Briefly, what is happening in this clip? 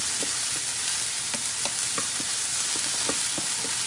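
Diced red onion sizzling in hot oil in a nonstick frying pan as it is stirred with a wooden spatula.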